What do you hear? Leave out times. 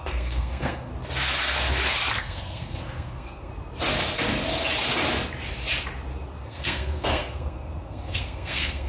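Oven door opened and shut as a metal baking tin is slid inside, with clunks and knocks of the door and tin.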